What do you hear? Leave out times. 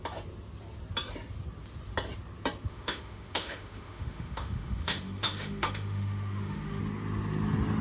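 Metal spatula scraping and knocking against a steel wok as rice is stir-fried, with many sharp clicks over a steady frying sizzle.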